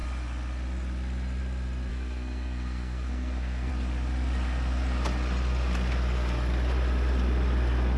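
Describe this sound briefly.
Kubota tractor's diesel engine running steadily while pushing dirt.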